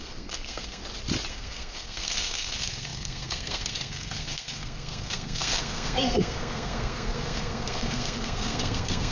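Wild honeybees buzzing around their exposed comb, a steady hum, with crackling of dry twigs and leaves as the brush is handled. A short falling sound about two-thirds of the way in is the loudest moment.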